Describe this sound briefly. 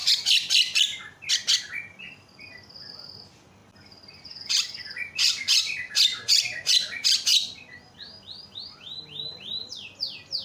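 Javan myna singing.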